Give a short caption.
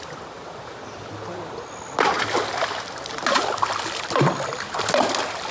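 Stones thrown into a shallow creek, several sharp plops and splashes in quick succession.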